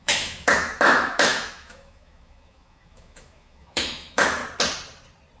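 Hand claps: four sharp claps in quick succession, a pause of about two seconds, then three more. They are claps made to trigger a moving-head disco light's sound-activated mode.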